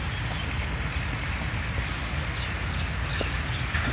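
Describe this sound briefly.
Steady background noise with a few faint bird chirps.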